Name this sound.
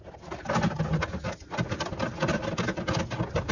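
tape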